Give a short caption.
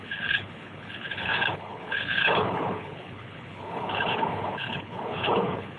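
Straight razor, a Marshall Wells Zenith Prince, scraping through lathered stubble: many faint, short strokes in quick runs.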